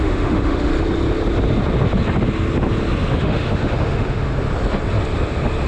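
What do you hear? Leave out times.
Commuter motorcycle engine running at road speed, with the rush of wind over the camera microphone. The engine note drifts up and down a little as the bike speeds up and eases off.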